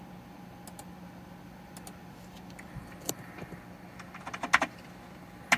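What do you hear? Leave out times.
Computer keyboard keys tapped to get into the BIOS as the PC restarts: a few single clicks.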